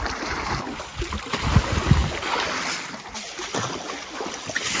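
Water sloshing and splashing as elephants wade through a shallow muddy pool, with a sharper splash about four and a half seconds in.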